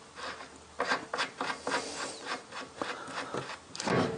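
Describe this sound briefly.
Small metal clicks and scrapes of a washer and nut being fitted and spun by hand onto the rear axle mounting bolt.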